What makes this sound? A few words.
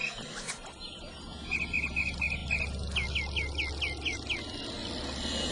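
bird, airplane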